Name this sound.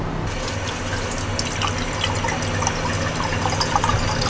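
water tap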